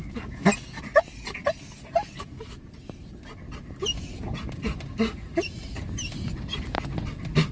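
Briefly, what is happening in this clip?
A dog panting, with a few short whines, over the low rumble and frequent knocks of a car moving slowly along a rough dirt road.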